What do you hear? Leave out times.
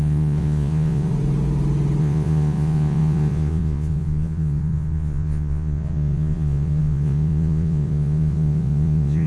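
1970 Dodge Challenger R/T's V8 engine heard from inside the cabin while driving, running loud and steady under load.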